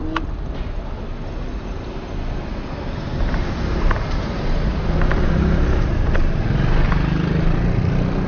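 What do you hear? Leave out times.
Riding noise from an Apollo Explore electric scooter: heavy wind rumble on the handlebar-mounted camera and a steady motor whine.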